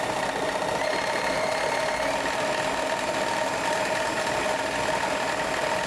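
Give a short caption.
Food processor motor running steadily, blending a thick pumpkin pie filling.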